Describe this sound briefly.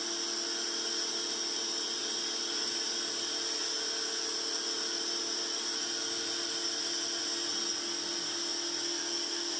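Kawasaki HPB-302 electric pressure washer running steadily while spraying soapy water from its foam-bottle attachment: an even motor-and-pump whine over the hiss of the spray.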